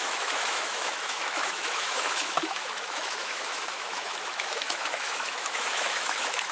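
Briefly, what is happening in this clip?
Small waves lapping and splashing at the lake shore.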